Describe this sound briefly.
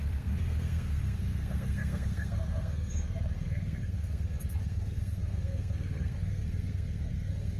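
A steady low engine rumble from vehicles on the road, with people talking.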